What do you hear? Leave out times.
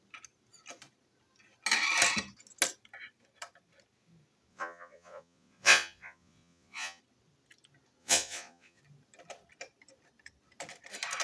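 Scattered light clicks and taps of a plastic toy train chassis and a small screwdriver being handled.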